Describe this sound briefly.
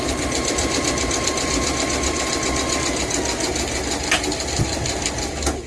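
Sewing machine stitching steadily at a fast even rate with a steady motor whine.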